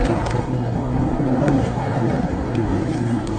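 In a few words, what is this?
car engine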